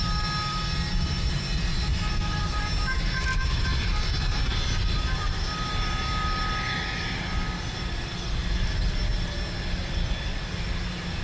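Gulfstream IV–based U-4 jet taxiing, its two rear-mounted Rolls-Royce Tay turbofans running steadily at low power: a constant high whine over a low rumble.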